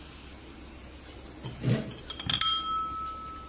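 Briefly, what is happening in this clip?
Kitchenware clatter.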